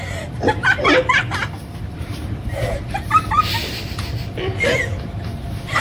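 A person laughing softly in short, scattered bursts, over a steady low hum.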